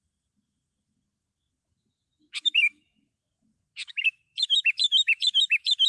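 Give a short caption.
Sooty-headed bulbul singing sharp and clear.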